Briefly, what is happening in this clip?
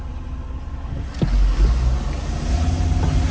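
Car road and engine noise on a mountain road, a steady low rumble.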